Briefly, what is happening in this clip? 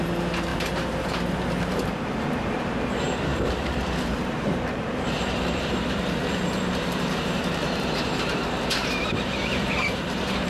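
A truck engine idling, a steady low hum.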